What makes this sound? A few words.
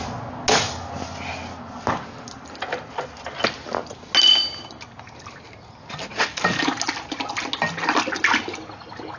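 hammer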